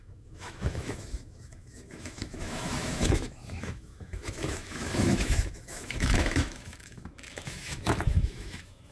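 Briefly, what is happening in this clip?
Cardboard guitar box being handled and opened: irregular scraping, rustling and tearing of cardboard, with a few sharp knocks.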